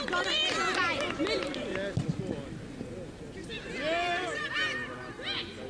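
Women footballers shouting and calling to each other on the pitch, short high-pitched calls in two spells, with one sharp thump about two seconds in.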